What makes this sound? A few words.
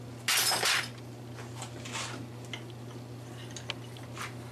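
hacksaw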